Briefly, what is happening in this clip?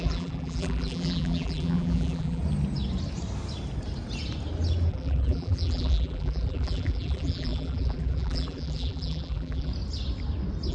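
Small birds chirping in quick, repeated calls over a low steady rumble of background noise.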